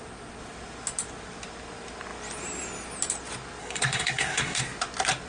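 Typing on a computer keyboard: a couple of keystrokes about a second in, then a quick run of keystrokes over the second half.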